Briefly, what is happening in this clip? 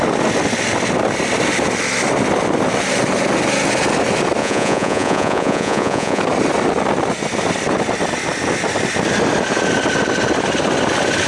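Honda Africa Twin's parallel-twin engine running while riding on a gravel track, its pitch dipping and rising with the throttle, under a steady rush of wind noise and many small ticks from gravel under the tyres.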